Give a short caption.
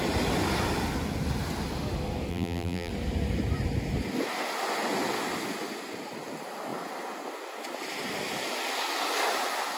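Small waves breaking and washing up a sandy beach.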